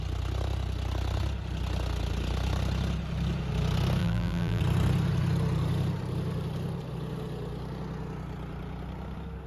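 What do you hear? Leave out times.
Diesel engine of a John Deere utility tractor running steadily as it pulls a tine cultivator through tilled soil.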